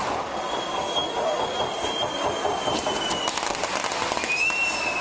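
Handmade spinning spark fireworks spraying sparks with a steady rushing hiss. A high whistle drifts slowly down in pitch for a couple of seconds, a cluster of crackles comes about three and a half seconds in, and a second whistle starts near the end.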